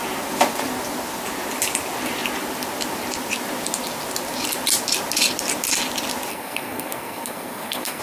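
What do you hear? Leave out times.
Light, scattered clicks and clinks of brass model-gun cartridges being handled and slipped into the chambers of an opened Type 26 revolver model gun's cylinder.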